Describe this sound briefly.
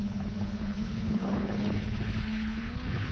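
Quadcopter drone's propellers humming steadily, heard over rough wind noise on the drone's microphone.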